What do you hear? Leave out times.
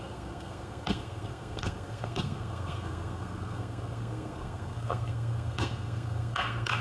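A basketball bouncing on pavement: a few scattered sharp bounces.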